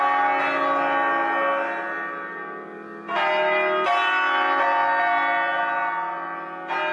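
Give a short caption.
A peal of eight Crespi bronze church bells tuned in D-flat, swung on wheels and rung in a concerto sequence.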